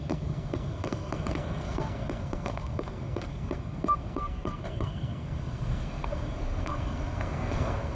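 A quick, irregular run of sharp clicks, a few of them joined by faint short beeps, thinning out about four and a half seconds in to a few scattered clicks.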